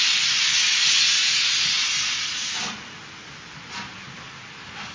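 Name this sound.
steam locomotive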